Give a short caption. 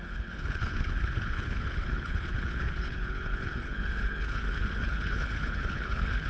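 Polaris RZR 1000 side-by-side under way, its engine running with a heavy low rumble and a steady high drone.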